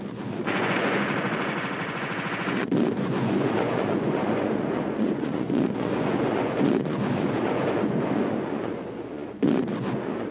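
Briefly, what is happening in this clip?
Battle soundtrack of sustained rattling machine-gun and rifle fire, changing abruptly at several edits.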